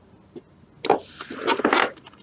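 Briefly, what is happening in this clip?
A few faint computer mouse clicks.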